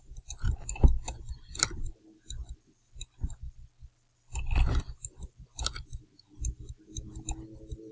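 Computer mouse clicks and handling noises, short irregular clicks scattered over a faint low hum.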